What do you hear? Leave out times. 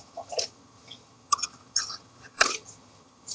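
A resin-bonded sand casting mold being worked open by hand: gritty crunching and scraping of the sand, with several sharp knocks.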